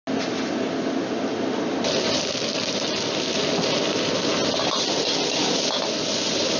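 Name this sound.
wok frying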